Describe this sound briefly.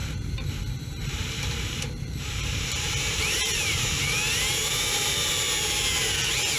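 Cordless power driver running a screw into the water heater's ECO high-limit thermal cutoff switch mount.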